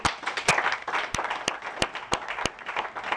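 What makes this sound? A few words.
applause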